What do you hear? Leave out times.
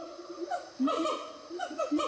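Siamang calling, its voice boosted by its throat sac.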